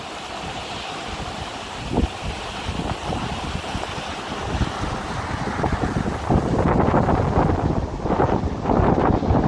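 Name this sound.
wind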